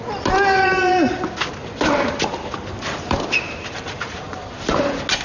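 Tennis ball being hit back and forth by rackets on a clay court, a sharp crack every second or so. A player grunts loudly on the shot about half a second in.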